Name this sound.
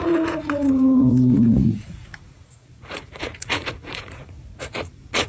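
cat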